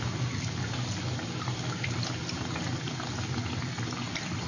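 Dal kachori deep-frying in a kadhai of deep hot oil: a steady sizzle with scattered faint crackles.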